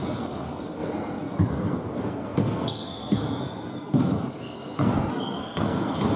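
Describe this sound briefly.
Basketball game play on a hardwood court: a ball bouncing in irregular thuds and sneakers squeaking in short high chirps, echoing in a large sports hall.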